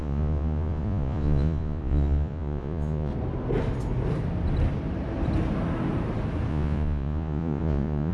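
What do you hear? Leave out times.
Hong Kong double-decker electric tram running along its street rails, heard from on board.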